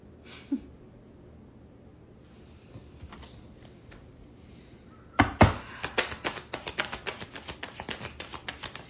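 A deck of cards being shuffled by hand: a rapid, uneven run of clicks that starts about five seconds in, after a quiet stretch.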